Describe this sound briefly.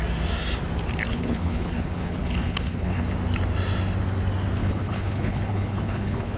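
An engine humming steadily in the background.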